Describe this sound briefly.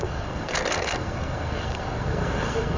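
A single faint click.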